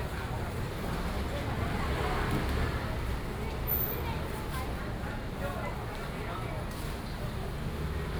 Xinxing Rd., Banqiao Dist., New Taipei City - Walking in the traditional market
Walking in the traditional market, Traffic Sound